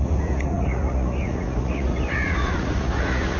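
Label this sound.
crow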